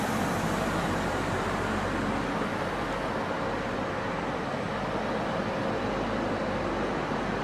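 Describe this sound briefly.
TER regional train rolling past on the tracks close by.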